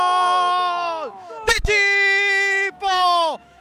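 A football commentator's drawn-out goal cry in Spanish, one long shout held on a single pitch that falls away about a second in. After a sharp click, two more shorter held shouts follow, each dropping in pitch at its end.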